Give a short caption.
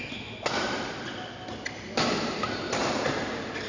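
Badminton rackets striking a shuttlecock during a doubles rally.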